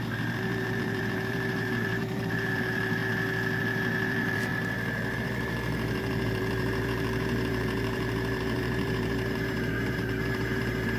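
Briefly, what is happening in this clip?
Kubota U25 mini excavator's diesel engine running steadily under hydraulic load, with a steady high whine, as its hydraulic drive head turns a helical pier into the ground.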